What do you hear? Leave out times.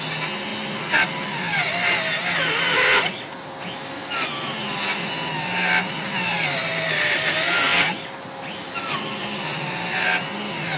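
Parkside cordless circular saw running on its 2Ah battery, cutting through two stacked 18 mm plywood sheets.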